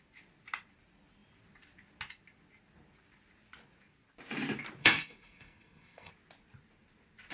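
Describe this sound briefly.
Scattered plastic clicks and knocks from the hose, hose connector and spray nozzle of a Thomas washing vacuum cleaner being fitted and handled, with the vacuum switched off.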